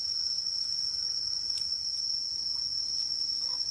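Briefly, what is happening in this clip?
Insects droning in one steady, high-pitched tone without a break.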